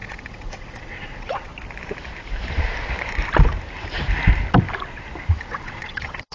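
Handling noise in a small fishing boat: a few hard thumps and knocks against the boat, the loudest about three and a half to four and a half seconds in, over a faint steady hiss.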